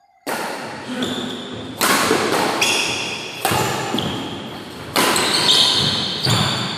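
Badminton rally: rackets smacking the shuttlecock, sharp hits a second or two apart that ring in a large hall, with shoe squeaks on the court between them. The rally sound starts about half a second in, after a silent gap.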